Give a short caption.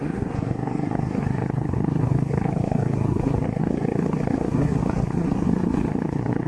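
Yamaha XT660Z Ténéré's single-cylinder four-stroke engine running steadily while the motorcycle is ridden.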